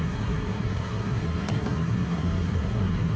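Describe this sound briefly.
Plastic push pin on a fender liner clicking as a pry tool works it loose.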